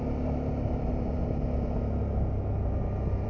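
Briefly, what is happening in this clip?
The engine of a handlebar-steered touring vehicle runs steadily at road speed on a gravel road.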